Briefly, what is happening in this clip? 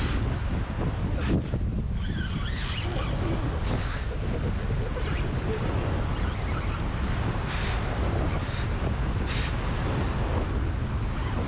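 Strong wind buffeting the microphone over rough surf surging and breaking against rocks, with short splashes of water now and then.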